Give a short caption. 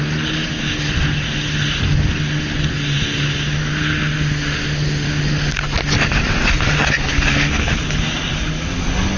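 Jet ski engine running under way at sea, with water rushing past.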